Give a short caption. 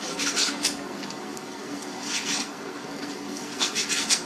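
Kitchen knife cutting beaten raw meat into roughly centimetre-sized pieces on a cutting board.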